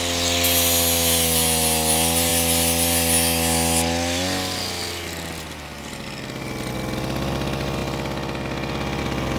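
Weldinger G1000 two-stroke inverter generator running with an 850 W angle grinder plugged in and spinning. The grinder is switched off about four seconds in and the generator runs on alone. Near the end the generator is switched off and winds down, its pitch falling until it stops.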